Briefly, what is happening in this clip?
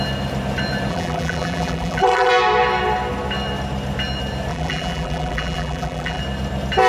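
Norfolk Southern freight locomotive's multi-note air horn blowing the tail of the grade-crossing signal.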